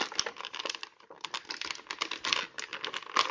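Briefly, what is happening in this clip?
Thin clear plastic packaging crinkling and crackling as an action figure is worked out of it by hand, in irregular bursts of small crackles.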